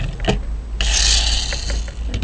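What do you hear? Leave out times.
Geared friction motor of a toy Ferrari 360 Spider model car whirring: a short burst as the car is rolled backward.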